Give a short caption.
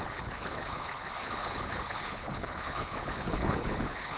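Wind rushing over the microphone, with skis sliding on snow as a traction kite tows the skier uphill.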